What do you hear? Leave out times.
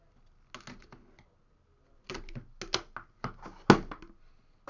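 Cardboard trading-card box and packaging being opened and handled by hand: scattered sharp taps and knocks on the table.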